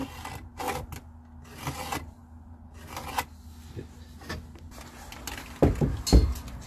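Hands working with a plywood board and small hardware against a metal frame: a string of rustles and clicks, then two heavy low thumps a little after five and a half seconds in.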